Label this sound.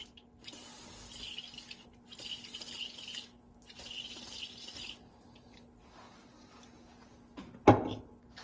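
aerosol spray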